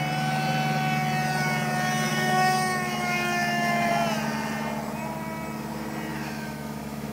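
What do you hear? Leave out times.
Motor and propeller of a small radio-controlled EPP foam model airplane flying overhead: a steady hum and whine whose pitch glides up and down as it passes back and forth.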